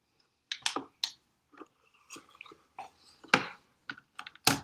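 Scattered light clicks and taps from makeup items being handled, about ten in all, the loudest about three and a half seconds in and again near the end.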